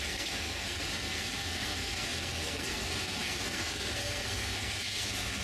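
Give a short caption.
Steady low rumble and hiss of background noise, with a few faint short clicks.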